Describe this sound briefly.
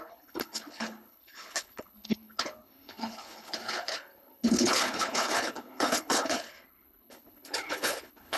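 Aluminium pots, bowls and a metal funnel clanking and knocking as they are handled.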